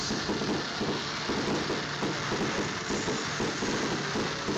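Fireworks display going off without a break: a loud, dense, continuous rumble and crackle of bursting shells.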